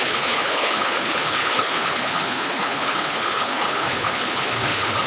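Waterfall water cascading over rocks close by: a steady, even rush.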